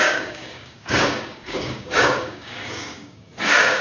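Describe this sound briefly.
A woman breathing hard from exertion during barbell power cleans.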